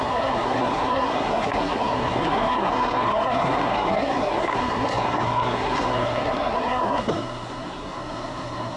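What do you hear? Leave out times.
Victor engine lathe running under power, with a steady whine from its spindle and gearing and a few sharp clicks, while it takes a pass on a 24-pitch thread.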